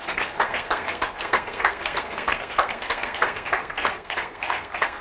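Audience applauding: many people clapping steadily in a room.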